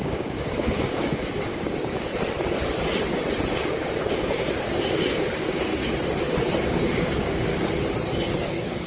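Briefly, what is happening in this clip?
Diesel-hauled engineering train running along the track, a steady rumble of locomotive and wagons.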